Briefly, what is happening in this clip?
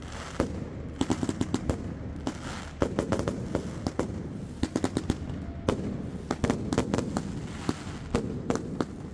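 Fireworks going off overhead.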